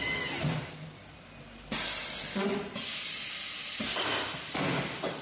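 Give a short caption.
Pneumatic hissing and clunks from a CNC router's automatic board loader.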